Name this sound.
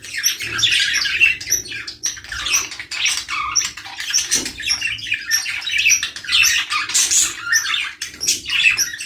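budgerigar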